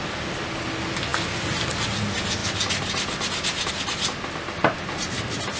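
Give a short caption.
Sandpaper rubbing by hand along the wooden handle of a ball peen hammer, in repeated back-and-forth strokes.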